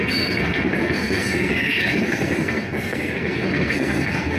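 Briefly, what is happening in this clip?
Loaded covered hopper cars of a grain train rolling past, a steady rumble and clatter of steel wheels on the rails. A few brief, faint wheel squeals come through now and then.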